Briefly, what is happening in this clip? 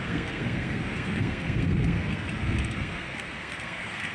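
Stormy weather.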